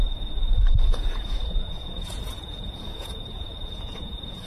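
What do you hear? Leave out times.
Crickets trilling in one steady, unbroken high-pitched tone.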